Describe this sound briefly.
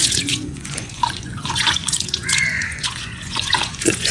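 A hand moving and scooping water in a plastic basin, with irregular drips and small splashes.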